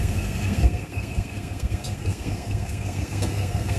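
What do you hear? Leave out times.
Fishing boat's engine running with a steady low hum, under the wash of water against the hull.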